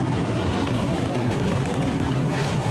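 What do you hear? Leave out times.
Many motorcycle engines running at once: a loud, steady, dense rumble of a large group of bikes.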